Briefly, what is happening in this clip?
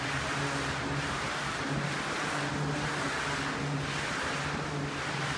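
Pressure washer running steadily, its engine humming under the hiss of the high-pressure water jet spraying the pens.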